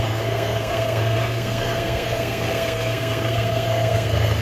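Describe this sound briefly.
Side-by-side utility vehicle's engine running steadily as it creeps along, a low drone with a faint steady whine above it.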